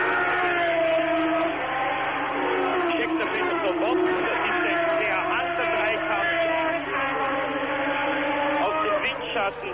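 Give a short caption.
1976 Formula 1 cars' engines at high revs as several cars pass one after another on the race track. The engine note holds steady and slides up and down in pitch as each car goes by.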